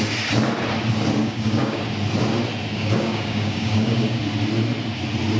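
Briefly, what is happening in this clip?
The 351 cubic-inch Ford V8 of a 1968 Mustang Fastback idling steadily, freshly started.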